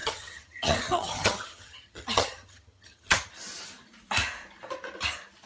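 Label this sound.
scuffle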